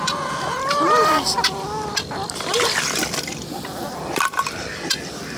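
Barnyard fowl calling: several short squawks that rise and fall in pitch, with scattered clicks and a sharp knock late on.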